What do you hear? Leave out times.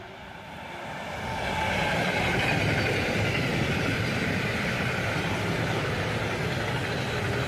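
A freight train of car-transporter wagons behind an electric locomotive passing close at speed.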